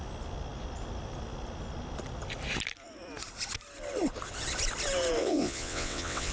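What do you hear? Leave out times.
Steady low outdoor noise.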